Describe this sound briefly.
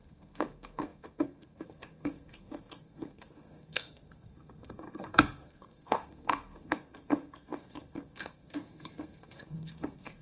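A lump of chalk being bitten and chewed close to the microphone: a steady run of dry crunches and crackles.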